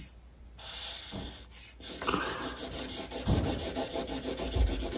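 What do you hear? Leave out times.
Felt-tip marker scratching on a sheet of paper on a wooden tabletop as it colours in a small patch with quick back-and-forth strokes.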